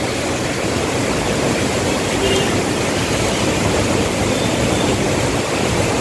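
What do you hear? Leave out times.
Heavy rain pouring onto a flooded city street, a steady loud hiss.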